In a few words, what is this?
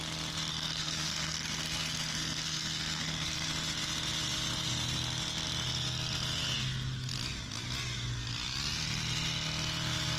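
two-stroke engine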